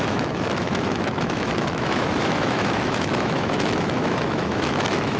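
Strong cyclone wind blowing hard across the microphone: loud, steady, low wind noise with no letup.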